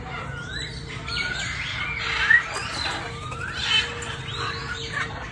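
Many aviary birds calling over one another: a steady chatter of short, rising whistled chirps, with one louder call about two seconds in.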